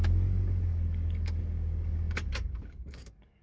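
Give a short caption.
Jeep Grand Cherokee ZJ engine idling, heard from inside the cabin, with a few light clicks.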